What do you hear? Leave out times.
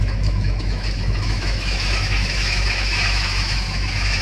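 Fried-bean production line machinery running: a steady electric motor and conveyor hum.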